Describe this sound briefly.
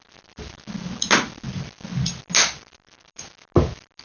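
Sharp plastic clicks at irregular intervals, about a dozen, as K'nex rods and connectors are snapped together.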